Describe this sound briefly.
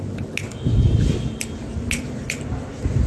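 American Bully puppies lapping milk from a steel bowl: a run of irregular sharp, wet clicks from tongues and mouths working at the milk and bowl.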